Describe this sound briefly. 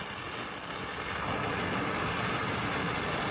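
Brazing torch flame burning with a steady, loud hiss as it heats a copper pipe joint.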